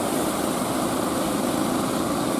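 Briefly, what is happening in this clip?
Outrigger fishing boat's diesel engine running hard under load as the boat pushes through the surf, a steady dense rumble mixed with the wash of waves.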